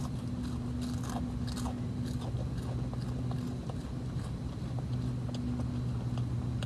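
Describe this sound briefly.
Opossum crunching dry food.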